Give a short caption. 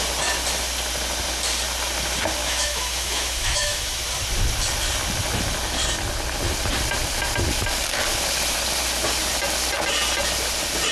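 Steady hiss of a flat-top griddle frying roti canai.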